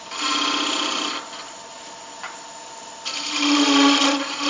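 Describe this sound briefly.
Wood lathe running with a steady motor hum while a parting tool cuts into the spinning wooden bell to part it off.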